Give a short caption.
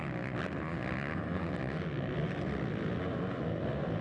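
Several racing quad ATV engines running hard together, their pitch rising and falling over and over as the riders rev, shift and back off.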